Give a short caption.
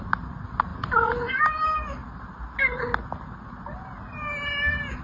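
Domestic cat meowing several times, a run of short calls with the last one drawn out and held, over a few faint clicks.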